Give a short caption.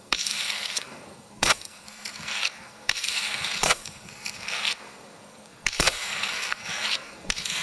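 Rifle shots fired at a herd of snow sheep, about a dozen sharp cracks at uneven intervals, with a rushing hiss between them.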